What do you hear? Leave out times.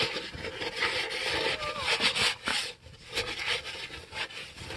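Paper towel rubbing over a polished crankshaft rod journal, in irregular wiping strokes with short pauses, cleaning off leftover polish and brake cleaner.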